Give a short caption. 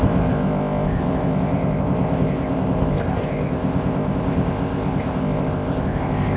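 Volvo 8500 bus heard from inside the passenger cabin while driving: engine and road noise in a steady low drone.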